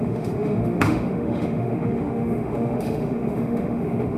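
Eating sounds: a few light clicks of a utensil against the dish, one sharper click about a second in, with soft wet food noises over a steady low hum.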